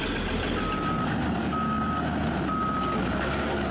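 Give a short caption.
Heavy diesel earthmoving machinery at work.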